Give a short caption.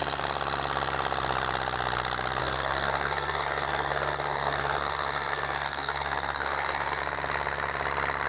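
Belarus MTZ-82 tractor's four-cylinder diesel running steadily under load while pulling a stubble cultivator through the soil.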